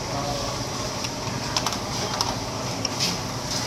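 Steady background noise of a hawker food stall, with a few light clinks of spoons and bowls about two to three seconds in.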